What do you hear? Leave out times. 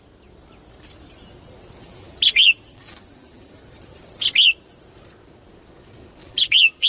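Female red-whiskered bulbul calling in a cage.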